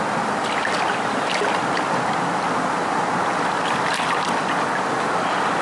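Swimmer doing breaststroke: water sloshing and light splashing from the strokes, with a few sharper splashes, over a steady hiss.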